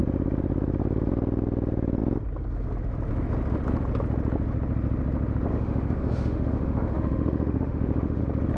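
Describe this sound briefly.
Honda CRF1100L Africa Twin's parallel-twin engine running steadily as the bike rides a gravel track, heard from the bike with wind noise.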